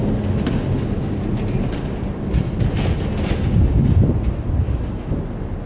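Street ambience: a low, steady rumble of traffic with a faint hum, and a few light clicks about halfway through.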